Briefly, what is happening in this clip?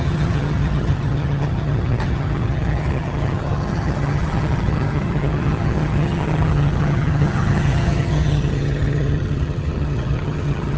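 Roadside traffic ambience: motorbikes, auto-rickshaws and cars going by on the road, over a steady low rumble, swelling a little as vehicles pass.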